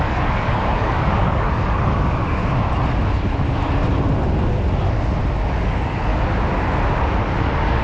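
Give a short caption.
Steady wind rush buffeting the microphone while riding a road bicycle at speed, a dense low rumble with no break.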